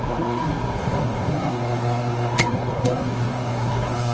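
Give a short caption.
Steady machine hum of a laser cutting machine.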